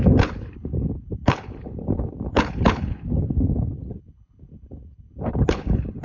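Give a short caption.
Handgun shots fired in quick pairs and singles, about nine in all.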